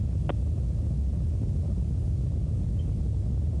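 Atlas V rocket in powered ascent, its RD-180 main engine and two solid rocket boosters burning, heard as a steady deep rumble. A single short click comes about half a second in.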